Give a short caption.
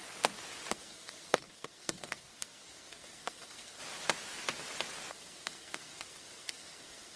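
Light rain: a steady hiss with irregular raindrops tapping close by.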